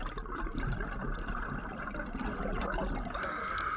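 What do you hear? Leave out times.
Scuba regulator exhaust bubbles gurgling and rushing past an underwater camera housing.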